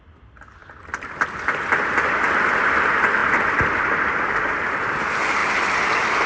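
Audience applause breaking out after a quiet ending: a few scattered claps about a second in, swelling within another second into full, steady applause.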